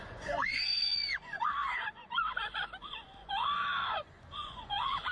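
A woman screaming in a series of loud, high-pitched shrieks, with long held screams about half a second in and again around three and a half seconds, and shorter wavering ones between and near the end.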